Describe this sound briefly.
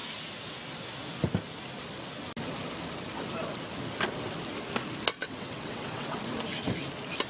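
Batter sizzling in the hot cups of a chrysanthemum-bread (gukhwappang) griddle mold.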